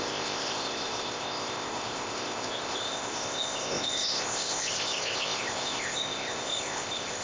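Outdoor countryside ambience: small birds chirping in quick falling notes over a steady hiss with a high, thin band of sound above it. It fades out at the very end.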